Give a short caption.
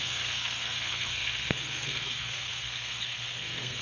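Canned corned beef frying in hot oil in a metal wok: a loud sizzle that starts at once as the meat goes in and slowly dies down.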